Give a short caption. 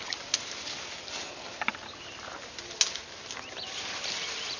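Cut leafy branches rustling as they are handled and laid down, with scattered sharp snaps and crackles of stems and twigs.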